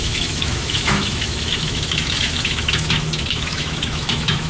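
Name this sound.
deep frying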